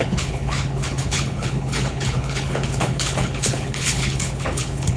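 Apple Pencil tip tapping and sweeping on an iPad's glass screen in quick, short strokes: irregular light ticks, several a second, over a low steady hum.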